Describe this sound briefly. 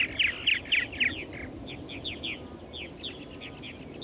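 Purple martins calling at a nesting colony: scattered short chirps.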